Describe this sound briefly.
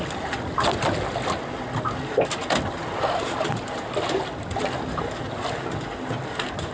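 Wind and sea water around a small fishing boat, with scattered knocks and handling clatters against the hull as a fish is hauled in over the side on a handline.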